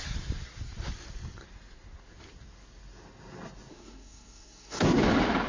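Lit fuse of a La Bomba Polish firecracker (Polenböller) hissing and sputtering for about two seconds. Then, about four and a half seconds in, a single very loud bang, with a short echoing decay.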